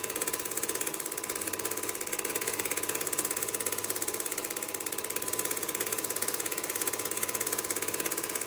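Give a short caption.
Cine film projector running: a steady mechanical whirring with a thin, unchanging tone.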